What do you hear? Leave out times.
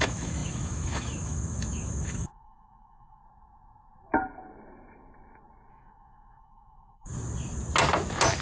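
Steady high buzzing of insects outdoors, with a few light clicks of handling.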